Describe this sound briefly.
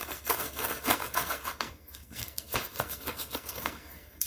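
Wheel pizza cutter rolling through a crisp baked pizza crust, slightly burnt underneath, onto a wooden board.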